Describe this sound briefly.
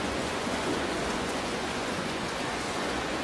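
Steady wash of splashing water from swimmers doing front crawl across several lanes of a pool.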